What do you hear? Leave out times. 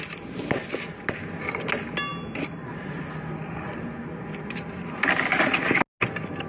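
Lump hammer striking a bolster chisel on a concrete block to cut it in two.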